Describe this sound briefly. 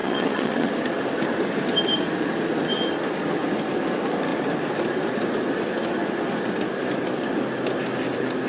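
Ridable miniature diesel-outline locomotive running along its track: a steady rumble of wheels on rail, with many brief high squeaks from the wheels and a low hum that comes and goes.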